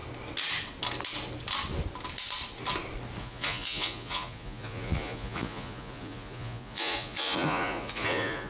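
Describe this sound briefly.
Torque wrench ratcheting in sharp, irregular metallic clicks as bearing cap bolts are tightened to 40–45 ft-lb.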